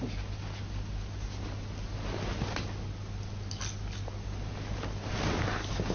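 Small clicks and light rustles of cosmetic items and cotton pads being handled, then a damp cotton pad rubbing across the skin of the face near the end to wipe off a scrub. A steady low hum runs underneath.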